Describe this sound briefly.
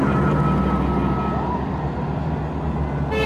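Heavy armored military vehicle's engine running steadily as it drives by.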